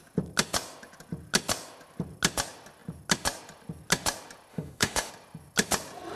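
A pneumatic 16-gauge finish nailer fires nails into wood seven times, each shot a sharp double clack about once a second. Near the end, the Metabo HPT EC36DAQ4 36V brushless oil-free compressor motor kicks on and runs with a steady hum, refilling its 2-gallon tank after the shots have drawn the pressure down.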